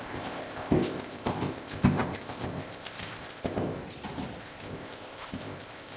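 Hoofbeats of an Appendix Quarter Horse cantering under saddle on the dirt footing of an indoor arena, a rhythmic run of thuds with uneven spacing between strikes.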